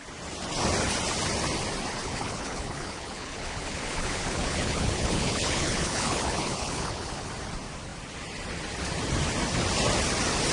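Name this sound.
surf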